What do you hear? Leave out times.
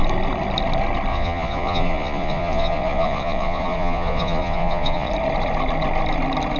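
Steady engine-like hum heard underwater through a camera's waterproof housing.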